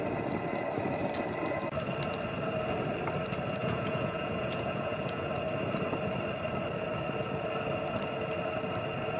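Wood fire burning with faint, scattered crackles and small sharp pops, one a little louder about two seconds in, over a steady low background hum.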